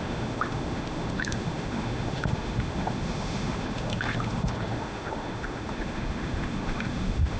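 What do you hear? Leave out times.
Small waves lapping and splashing against a pebbly lakeshore.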